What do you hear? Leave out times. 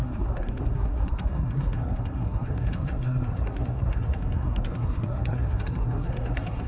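Car fitted with an aftermarket Borla exhaust cruising, heard from inside the cabin: a steady low exhaust drone over road noise.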